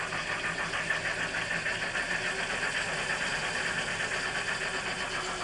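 Phoenix sound system playing simulated steam locomotive chuffing through a loudspeaker at raised volume, in a steady quick rhythm, with the locomotive's electric drive running at low speed.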